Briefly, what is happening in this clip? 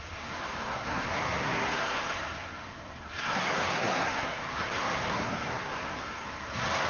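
Ocean surf.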